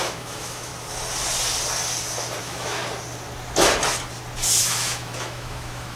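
Marking out a paper template on a sheet-metal bench top: faint scratching and rustling, with a stretch of scratchy noise between about a half and two and a half seconds in. Louder short handling noises come about three and a half and four and a half seconds in.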